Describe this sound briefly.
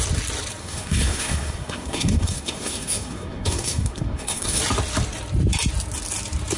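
Handling noise: a plastic bag crinkling and crab legs knocking and thudding as they are pushed by hand into a stainless steel pot of shrimp and corn, with irregular soft thumps throughout.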